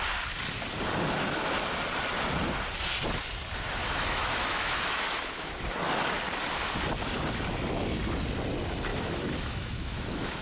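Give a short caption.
Wind buffeting a skier's camera microphone at speed, mixed with the hiss and scrape of skis on groomed snow.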